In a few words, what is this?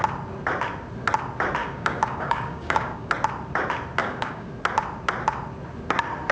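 ping pong ball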